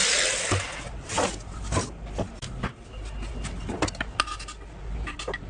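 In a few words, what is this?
jigsaw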